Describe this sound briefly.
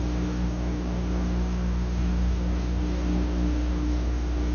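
Steady electrical mains hum with a faint hiss: noise from an old analogue video recording, with no other sound.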